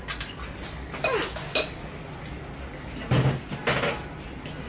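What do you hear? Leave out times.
Metal spoons clinking and scraping against ceramic plates and bowls while people eat, in scattered irregular clinks.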